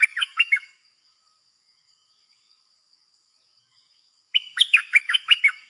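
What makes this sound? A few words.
bulbul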